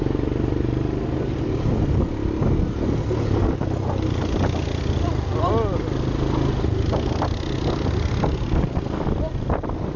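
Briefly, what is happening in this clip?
ATV engine running steadily at trail speed, heard from on board, with a continuous low drone.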